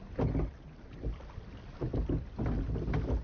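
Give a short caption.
Mack Rides log flume boat riding along its water trough: water sloshing around the boat under a low rumble of wind on the microphone.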